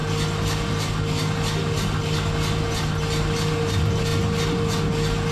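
Skywalker electric drum coffee roaster running mid-roast, its drum turning with beans inside at about 178 °C, before first crack. A steady hum with a faint, even ticking about four times a second.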